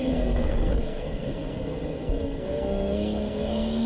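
Turbocharged BMW M240i straight-six with an upgraded Pure 800 turbocharger, heard from inside the cabin under hard driving. The engine note jumps on the throttle at the start and then falls away about half a second in. From about two and a half seconds in it climbs steadily as the car accelerates again.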